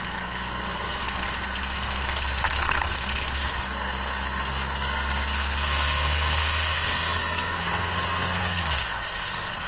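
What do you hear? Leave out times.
Motorcycle engine running at steady throttle on a race track, with wind hiss over the microphone.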